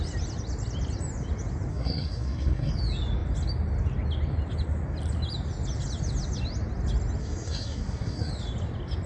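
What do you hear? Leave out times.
Birds chirping: many short, high chirps scattered throughout, over a steady low rumble of outdoor background noise.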